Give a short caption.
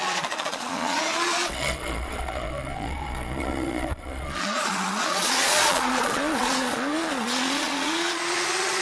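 Toyota Supra drift car's engine revving up, held at high revs through long slides and dropping back several times, with tyres squealing.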